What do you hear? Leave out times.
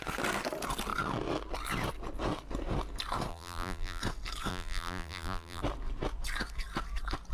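Close-up biting and chewing of frost-covered ice.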